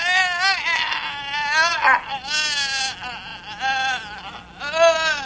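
A performer's high-pitched, quavering wails in a shrill possessed-creature voice, broken into about six cries that wobble up and down in pitch.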